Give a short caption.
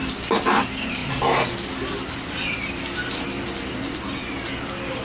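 Marinated pork slices sizzling steadily on an electric grill pan.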